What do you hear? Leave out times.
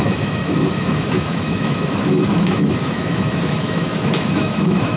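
Heathrow Pod, a small battery-electric driverless pod on rubber tyres, running along its guideway: a steady rumble with a faint steady hum in several tones, and scattered clicks and rattles.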